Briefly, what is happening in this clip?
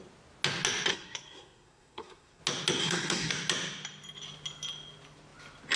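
Hammer blows on steel, knocking out the two bolts that hold a VAZ 2110's steering knuckle to the front strut.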